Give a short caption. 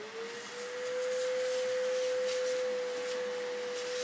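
A canister vacuum cleaner switched on, its motor rising at once to a loud, steady whine with many small clicks through the suction noise.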